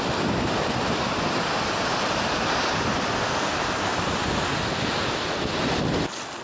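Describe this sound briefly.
Heavy storm surf breaking and churning against a rocky shore, with strong wind buffeting the microphone.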